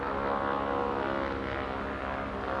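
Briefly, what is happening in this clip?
Boeing 737-800's CFM56 jet engines on arrival.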